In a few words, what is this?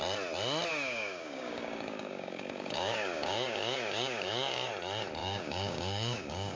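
chainsaw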